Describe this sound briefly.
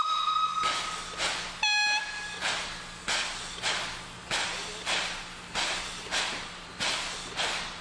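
Steam locomotive 97 501 working a train.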